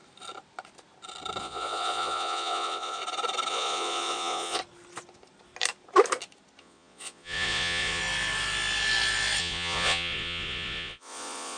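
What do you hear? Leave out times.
Woodworking tools cutting scrap wood in a series of short clips.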